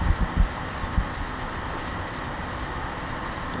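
Steady hiss from a webcam microphone's noise floor, with a few soft low thumps in the first second or so.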